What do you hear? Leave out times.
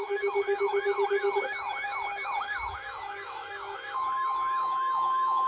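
Weather alert radios sounding their alarms for a severe thunderstorm warning.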